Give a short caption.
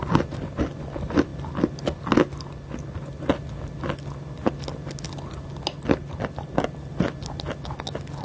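Close-miked eating: a person biting and chewing pieces of chalk dipped in a brown paste.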